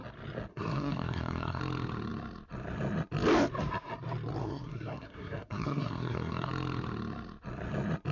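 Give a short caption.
A wolf growling low and continuously.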